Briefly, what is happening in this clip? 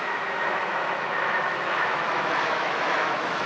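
Jet airplane flying over.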